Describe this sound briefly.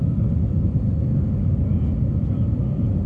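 Steady low rumble of an Airbus A319's jet engines and rushing air, heard inside the passenger cabin during the climb after takeoff.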